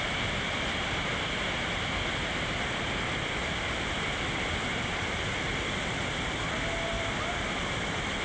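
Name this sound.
rapids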